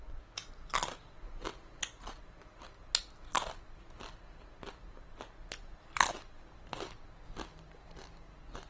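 Close-miked biting and chewing of a crunchy fried snack: a string of irregular sharp crunches, the loudest about a second and a half, four and nearly six and a half seconds in, with softer chewing between.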